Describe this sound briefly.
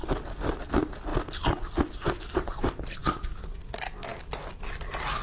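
Crushed ice being bitten and chewed close to a clip-on microphone: a dense, continuous run of sharp crunches and crackles. A metal spoon scoops ice from a plastic tub now and then.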